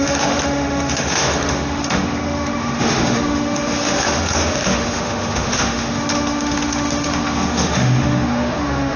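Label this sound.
garbage truck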